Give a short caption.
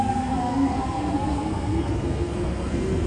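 Siemens C651 electric metro train pulling away, its traction motors whining over a low rumble of wheels on track.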